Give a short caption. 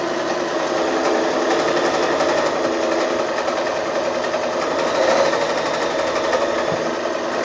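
Electric domestic sewing machine running steadily at speed, sewing a straight-stitch seam.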